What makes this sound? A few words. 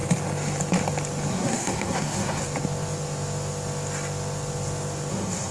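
baking soda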